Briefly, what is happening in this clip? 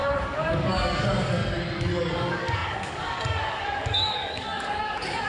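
Volleyball bouncing and being hit on a hardwood gym floor, with players' and spectators' voices echoing steadily around the gym.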